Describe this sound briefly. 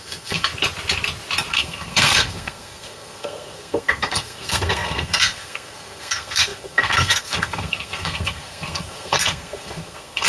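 Steel spanner clinking and clicking on the nuts and bolts of the front cover on a Land Rover Series 3 gearbox as they are done up by hand. Irregular clusters of sharp metallic clicks.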